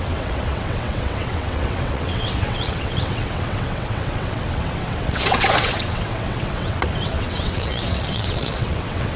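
Outdoor ambience beside a pond: a steady low rumble with faint bird chirps a couple of seconds in, a short noisy rush about halfway through, and a single sharp click about seven seconds in.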